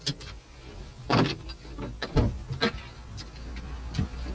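Inside a moving car: a low, steady engine and road hum with a scattering of sharp clicks and knocks, the loudest about one and a half seconds in.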